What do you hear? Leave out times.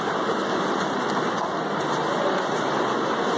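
A steady rushing noise with a few faint clicks.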